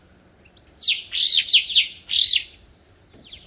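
A songbird singing: starting about half a second in, a quick run of five or six loud, high, sharp notes, each sweeping steeply down in pitch, over under two seconds, then a couple of faint notes near the end.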